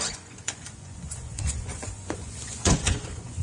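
A door being opened by its knob: latch clicks and knocks, with a sharp clack about two and a half seconds in.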